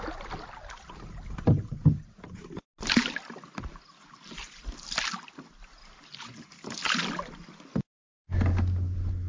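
Canoe paddle strokes in calm water, a sharp splash about every two seconds, with a couple of low knocks early on. A steady low hum comes in near the end after a short dropout.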